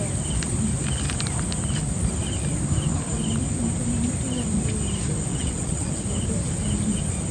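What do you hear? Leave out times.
Insects trilling in one steady, high, unbroken note.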